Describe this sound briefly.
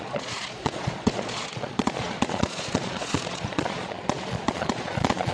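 Aerial fireworks display: shells bursting overhead in a dense, continuous run of bangs and crackles.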